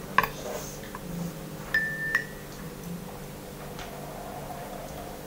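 Three faint, light clinks, each with a brief high ringing, at the start, about two seconds in, and near the end, with a few softer ticks between, over a near-silent room.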